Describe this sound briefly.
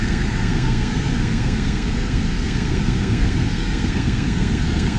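Steady, even roar of a large indoor waterpark hall, with faint distant voices now and then.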